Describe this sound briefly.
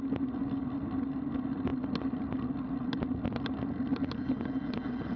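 Road bicycle riding at speed: steady wind rushing over the microphone and tyre noise from the road, with a constant low hum and frequent small clicks and rattles.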